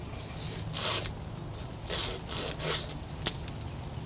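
Abrasive cloth drawn back and forth around a steel lathe shaft, shoe-shine style, in about four short scraping strokes, then a single sharp click. The shaft is being polished smooth after its burrs were dressed off so it slides through its Babbitt bearing.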